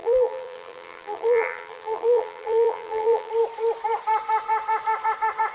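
Hornbill calling: short, pitched notes that come singly at first and, from about three and a half seconds in, run together into a fast, even series of about four notes a second.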